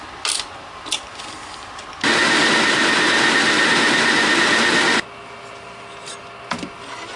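Creality K1C 3D printer running, a steady whir of its fans and motors for about three seconds that starts and stops abruptly. A few light clicks of a screw being driven into the case panel come before it, and a faint hum follows.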